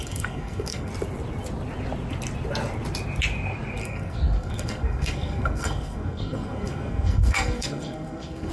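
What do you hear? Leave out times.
Kitchen clatter: scattered clinks and knocks of dishes, pots and utensils being handled.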